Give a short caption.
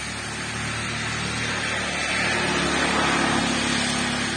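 A motor vehicle driving past.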